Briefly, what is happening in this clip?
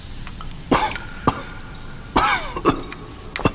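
A man clearing his throat and coughing in a few short bursts, with sharp clicks between them.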